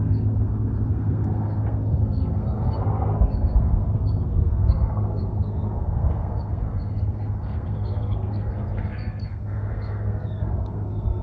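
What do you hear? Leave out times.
A steady low mechanical hum that slowly fades away.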